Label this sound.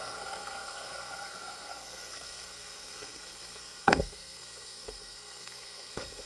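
scuba bubbles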